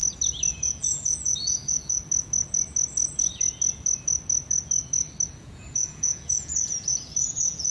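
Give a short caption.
Cricket chirping.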